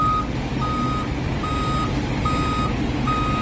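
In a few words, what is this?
reversing alarm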